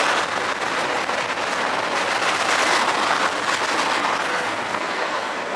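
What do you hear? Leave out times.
CSX double-stack intermodal train's container well cars rolling past close by, a steady rolling noise of steel wheels on rail with a few faint clicks.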